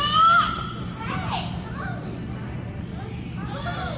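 Young child's loud, high-pitched squeal about half a second in, followed by small children's shorter calls and chatter in a gym.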